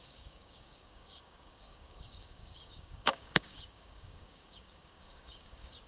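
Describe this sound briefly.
A Bodnik Slick Stick longbow shot: a sharp snap as the string is released.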